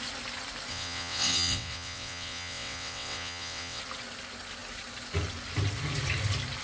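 Boneless seasoned chicken thighs sizzling in hot oil in a frying pan, a steady hiss with a short loud crackle about one and a half seconds in. Low knocks and handling noise near the end.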